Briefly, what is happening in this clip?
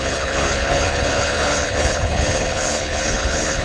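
Small two-stroke motorized-bicycle engine running under way, its pitch climbing and easing as the bike speeds up and cruises.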